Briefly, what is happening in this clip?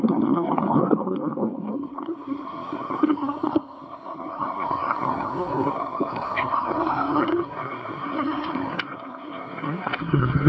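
Underwater breathing of a scuba diver through a regulator.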